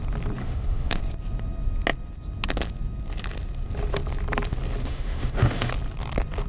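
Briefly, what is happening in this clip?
Blocks of crunchy gym chalk crushed and crumbled between the fingers, giving a continuous run of irregular sharp crunches and crackles as pieces break and fall onto the pile.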